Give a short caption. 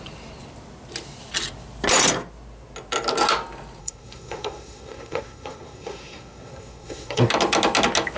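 Hand tools on a bolt at a motorcycle's brake master cylinder mount.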